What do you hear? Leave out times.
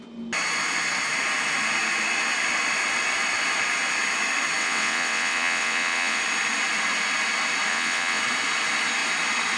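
Metal lathe running steadily with a high whine while skimming a steel shaft a couple of thousandths of an inch down to size for a light press fit.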